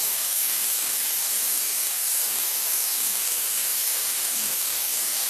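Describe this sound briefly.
Gravity-feed airbrush spraying a coat of flat clear lacquer: a loud, steady hiss of compressed air and paint mist.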